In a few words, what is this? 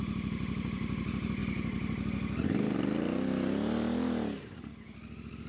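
motorcycle engine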